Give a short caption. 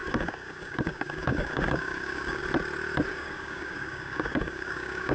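Dirt bike engine running at a steady pitch while riding a trail, with frequent sharp knocks and rattles.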